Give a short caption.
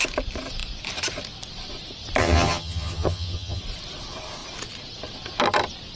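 Chef's knife cutting through an onion onto a wooden cutting board: a few separate sharp knocks of the blade hitting the board.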